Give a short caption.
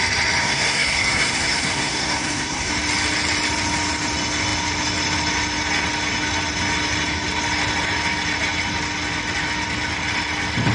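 Band saw running steadily, its blade cutting through a wooden block as the block is fed into it.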